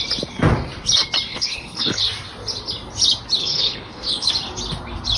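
Small wild birds chirping steadily, several quick high chirps a second, with a soft knock about half a second in.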